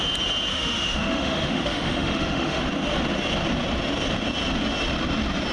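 Jet truck's jet engine running steadily, a loud even roar with a high turbine whine over it.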